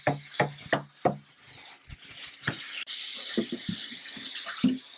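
Plastic jug knocking and being handled at a sink. About three seconds in, the tap water comes on with a sudden steady hiss and splash as the jug is filled.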